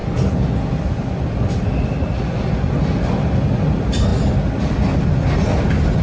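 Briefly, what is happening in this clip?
Toronto TTC T-1 subway car pulling out of a station and gathering speed. The running noise of wheels and motors grows steadily louder, with a few sharp clicks from the rails.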